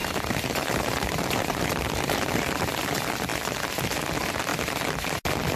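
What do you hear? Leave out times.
Steady rain falling on surfaces, an even hiss.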